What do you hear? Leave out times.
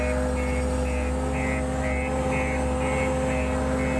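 JCB 135 skid steer loader's diesel engine running steadily, heard from inside the cab.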